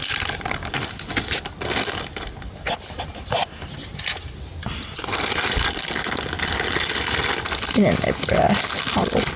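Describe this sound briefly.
Packaging being handled as a model locomotive is put back in its box.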